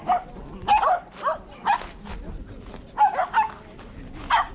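A dog barking: about ten short, high barks, some in quick runs of two or three.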